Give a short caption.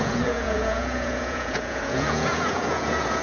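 Lada Niva's engine revving hard over and over, its pitch rising and falling, as the wheels spin and churn through thick swamp mud.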